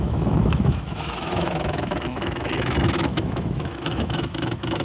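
Wind buffeting the microphone over the wash of the sea around a small wooden sailing boat, with a few short knocks near the end.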